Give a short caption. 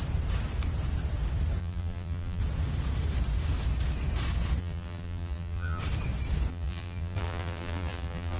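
Steady chorus of forest insects, an unbroken high-pitched buzz.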